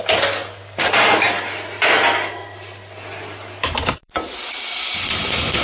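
Soft rubbing and scraping handling sounds from an oven's door, three in a row about a second apart. Then a gas range's burner knob clicks as it is turned. After that comes a steady hiss of the gas burner with three sharp ticks near the end.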